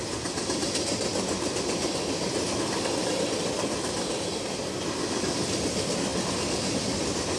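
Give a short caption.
Freight cars of a Norfolk Southern train passing close by at speed: a loud, steady rumble and rattle of steel wheels on the rails.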